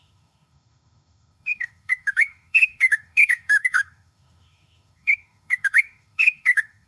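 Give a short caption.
Yellow-vented bulbul (trucukan) singing.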